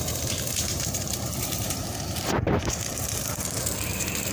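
A brushwood bonfire burning, crackling steadily with scattered sharp pops. About halfway through comes a brief, louder muffled thump.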